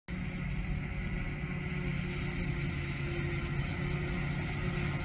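Self-propelled forage harvester and tractor running steadily while the harvester chops grass from a swath and blows it into a trailer. A steady machine drone with a low hum, starting suddenly about half a second in after silence.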